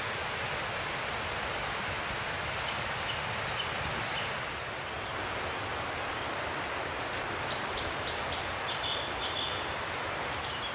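Outdoor forest ambience: a steady rushing background with faint, short bird chirps now and then.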